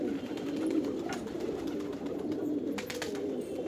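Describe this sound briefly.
A flock of domestic gola pigeons cooing without a break, many low coos overlapping, with occasional short clicks.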